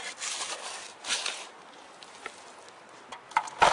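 Bushes rustling and a shovel digging into gravelly soil, in several scraping bursts, the loudest a sharp scrape with a thud near the end.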